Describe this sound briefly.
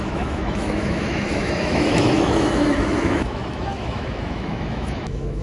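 City street ambience: steady traffic noise from passing road vehicles, cut into a few short clips.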